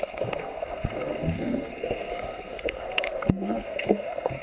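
Muffled churning and bubbling of pool water heard from under the surface as a child swims close by, kicking and stroking, with short bubbly gurgles and scattered sharp clicks.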